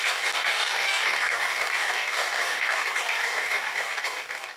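Audience applauding, the clapping fading near the end before it cuts off suddenly.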